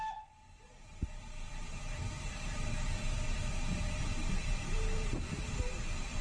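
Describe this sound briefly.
Schools-class steam locomotive No. 926 Repton hissing steam steadily.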